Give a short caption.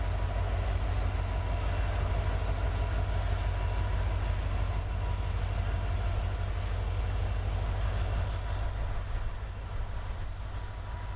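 Diesel-electric freight locomotives, among them the EMD SD70ACe UP 1995, passing with a deep steady engine rumble.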